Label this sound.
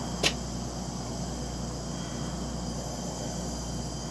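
truck engine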